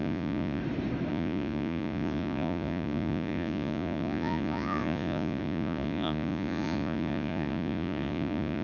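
Steady cabin noise of a Boeing 737 airliner on approach: engine and airflow rumble heard from inside the cabin, with faint passenger voices in the background.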